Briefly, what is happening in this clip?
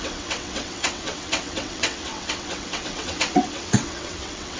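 Small switches on a model railway control panel flicked one after another: a run of light, irregular clicks.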